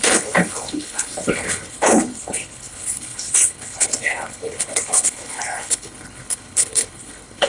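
Slotted spatula scraping and knocking against a stainless steel skillet as cubes of fresh cheese are turned, with sharp clacks about half a second and three and a half seconds in, over a faint sizzle of the cheese frying.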